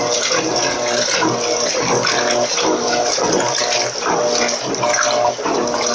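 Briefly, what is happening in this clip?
Electrolux LT13B 13 kg top-loading washing machine agitating a load in soapy water during its wash cycle: water sloshing and splashing around the drum, with the motor hum coming and going in short regular strokes as the agitator turns back and forth.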